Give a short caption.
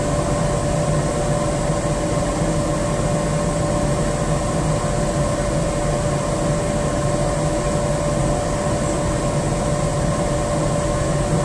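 Steady hum of a large solid-fuel boiler's machinery (its fan and hopper feed motor running), with a constant mid-pitched whine over it.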